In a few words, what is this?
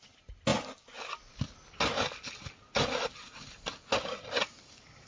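shovel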